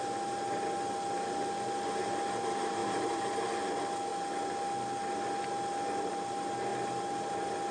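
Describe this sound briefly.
Metal lathe running, its cutting tool turning down a mild steel bar. It gives a steady whine over an even hiss, with no change in speed.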